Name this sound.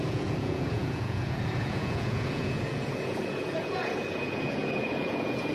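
street traffic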